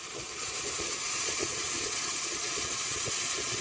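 Zipline trolley running along the steel cable at high speed, a steady whirring drone mixed with wind rushing over the microphone.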